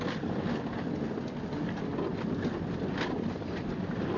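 Škoda Felicia driven hard on a rough grass and dirt track, heard from inside the cabin: loud engine and tyre noise with repeated knocks and rattles as the car bounces over the bumps.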